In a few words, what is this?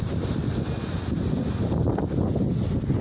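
wind and surf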